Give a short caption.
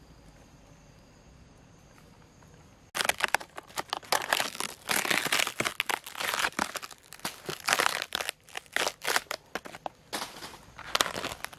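Dry, rotten wood of a palm trunk being torn and broken apart by hand.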